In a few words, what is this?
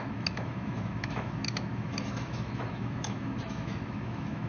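serving spoon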